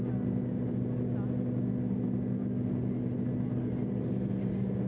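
Airliner jet engines heard from inside the cabin during the climb after takeoff: a steady, loud drone with a low hum and a few held tones.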